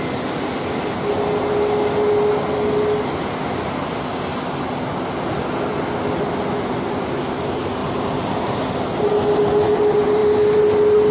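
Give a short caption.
KC-135 Stratotanker's CFM56 turbofan engines running as the tanker taxis: a steady jet rumble with a low hum underneath.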